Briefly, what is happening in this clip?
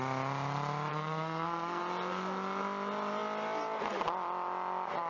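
Rally car engine dropping in pitch through a downshift.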